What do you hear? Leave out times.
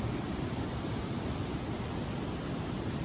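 Whitewater rushing down a narrow rock chute.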